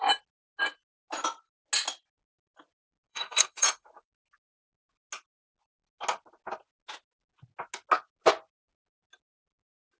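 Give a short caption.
Steel tooling being handled on a milling machine: short metallic clinks and knocks from the vise and the spindle, in small clusters of one to three taps with quiet gaps between. No motor is running.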